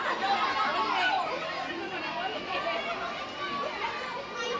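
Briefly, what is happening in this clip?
A crowd of children talking and calling out at once, many voices overlapping in a steady chatter.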